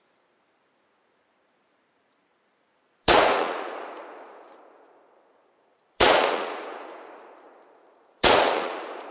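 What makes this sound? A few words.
pistol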